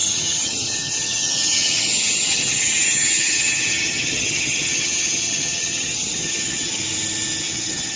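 CNC table plasma cutting machine running with a steady, high-pitched hiss and a faint whine, swelling slightly around the middle.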